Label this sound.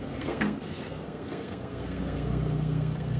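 motor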